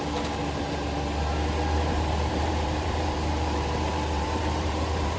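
Off-road vehicle's engine running steadily at driving speed, heard from aboard as a low, even drone with the rumble of the ride over a gravel track.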